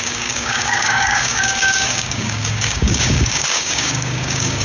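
A rooster crowing once, starting about a second in and lasting about a second, over the crinkle of a thin clear plastic bag being pulled open by hand.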